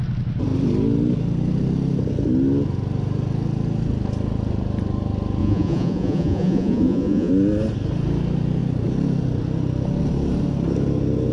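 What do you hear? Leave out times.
Mutt Motorcycles single-cylinder motorcycle engine being ridden off-road, revving up in repeated rising surges and easing off between them as the throttle is worked.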